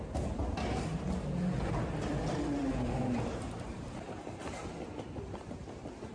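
Wheeled suitcases rolling across a tiled floor: a steady rumble with clicks as the wheels cross the tile joints, louder in the first half.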